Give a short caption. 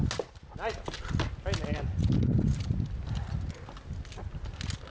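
Swords striking shields and blades during armoured sword-and-shield sparring: many sharp, irregular cracks, some in quick pairs, over a low rumble.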